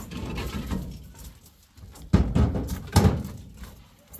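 Two heavy thuds a little under a second apart, amid softer knocking and handling noise.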